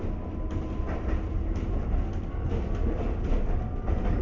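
Ex-Tokyu 7000-series electric railcar running: a steady low rumble with repeated wheel clacks over rail joints and a faint steady whine.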